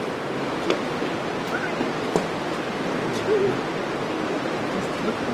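Steady rush of water running over the rocks of a shallow river, with a few sharp clicks about a second and two seconds in.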